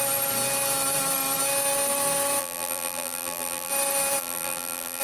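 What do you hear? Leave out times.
WonderMill electric grain mill running at full speed, grinding soft wheat berries into flour.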